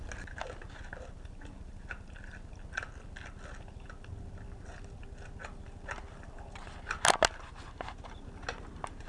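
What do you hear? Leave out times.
Dog licking and chewing wet cat food out of a small tin can, a run of small clicks and smacks over a steady background noise.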